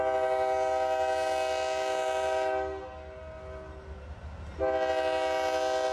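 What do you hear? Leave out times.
Diesel freight locomotive's Nathan Airchime multi-tone air horn sounding two blasts.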